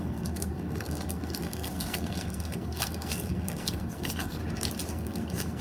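Soft, irregular crinkling and small clicks of plastic packaging being worked open by hand to free a USB-C charging cable.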